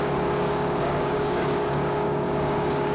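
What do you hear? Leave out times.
Inside a MAN articulated trolleybus: a steady electric hum of several fixed tones over a low rumble, with no change in pitch.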